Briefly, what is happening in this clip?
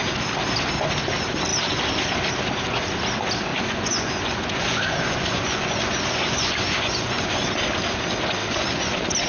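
Belgian Malinois puppies scuffling and nosing about in grass: rustling, light paw patter and small clicks and knocks.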